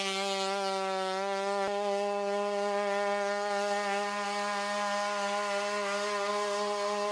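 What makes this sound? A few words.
robot engine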